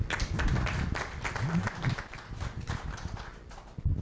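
Audience applauding, the clapping fairly quiet and thinning out toward the end.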